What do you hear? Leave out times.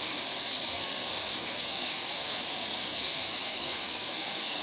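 Steady rush of river water pouring over a low dam spillway and through shallow riffles.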